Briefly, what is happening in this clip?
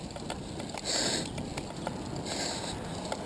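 Handcycle rolling along a paved street: steady tyre and wind noise.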